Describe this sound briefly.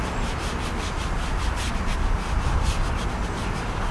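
Hands rubbing and smearing paint on a stretched canvas.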